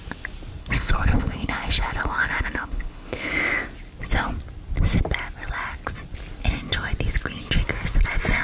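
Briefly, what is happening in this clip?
Close-up whispering into a foam-covered microphone, with many soft, sharp mouth clicks between the words.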